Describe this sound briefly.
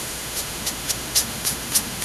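Fingertip rubbing lightly over a stamped brass angel-wing earring to work Gilders Paste onto its raised pattern.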